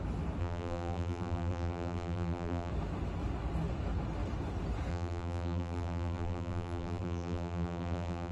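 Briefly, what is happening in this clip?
Steady outdoor city noise with a heavy, fluctuating low rumble, like wind on the microphone over traffic, with a few light clicks of a fork on a plate.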